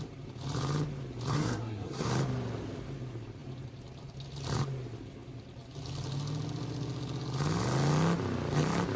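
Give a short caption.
Corvette engine idling and revved in quick blips, the pitch rising and falling back each time.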